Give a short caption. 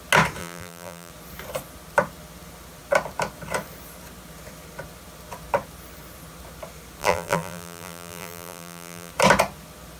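Irregular clicks and taps of small metal hardware and hand tools as a speaker's mounting screw and nut are handled and fitted.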